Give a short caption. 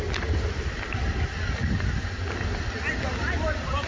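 Wind rumbling on the microphone outdoors.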